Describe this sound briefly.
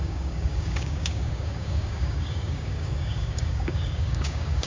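A steady low rumble.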